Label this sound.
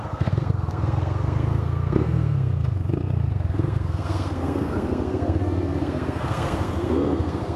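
motorcycle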